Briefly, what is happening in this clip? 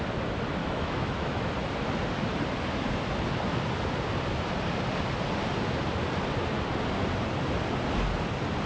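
Flooded waterfall: a steady, loud rush of high, fast creek water in flood.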